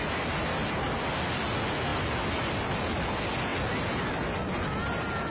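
Loud, steady rushing roar of wind buffeting the microphone, mixed with the noise of a rough sea.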